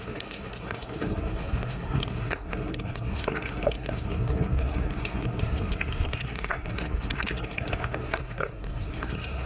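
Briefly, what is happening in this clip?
Sugar glider eating an egg-filled female silkworm moth, close up: a steady, irregular run of small chewing clicks and mouth smacks.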